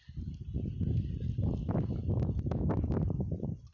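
Strong wind buffeting a phone microphone: an uneven low rumble with irregular crackles.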